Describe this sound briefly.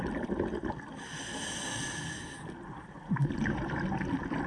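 Scuba diver breathing through a regulator underwater.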